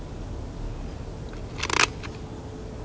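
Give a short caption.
Handling of a plastic toy pistol.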